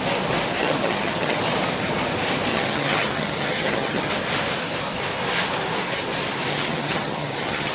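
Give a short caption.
1906 John Stephenson-built electric streetcar running along its track, heard from inside the wooden car: a steady rumble of wheels on rail with frequent clicks and rattles.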